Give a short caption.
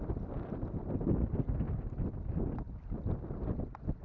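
Wind buffeting the camera's microphone: a loud, uneven low rumble with irregular thumps and gusts.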